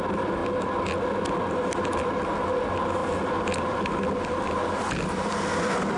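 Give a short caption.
Steady rushing wind and road noise on a bicycle-mounted camera while riding, with a constant hum underneath.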